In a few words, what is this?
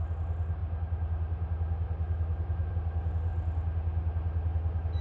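locomotive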